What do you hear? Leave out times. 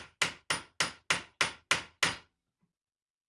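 Hammer peening rivets on a walk-behind tractor mower's sickle knife bar held in a bench vise, metal on metal. A few single taps.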